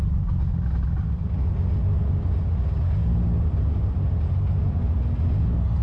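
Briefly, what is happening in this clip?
Car engine running steadily under way.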